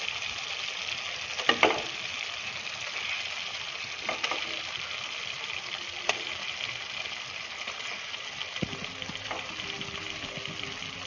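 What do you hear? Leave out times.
Thick onion-tomato masala sizzling softly in oil in a non-stick pan, fried until the oil has separated.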